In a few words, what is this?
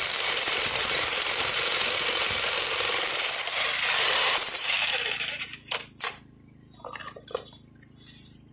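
jackhammer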